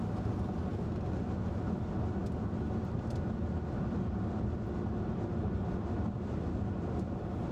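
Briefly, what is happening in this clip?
Steady road noise inside a 2011 VW Tiguan SEL 4Motion cruising at highway speed: an even tyre rumble and cabin hum from its 18-inch wheels on concrete pavement, with no sudden events.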